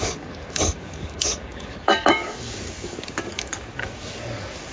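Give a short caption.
Someone eating noodles from a stainless steel bowl with chopsticks.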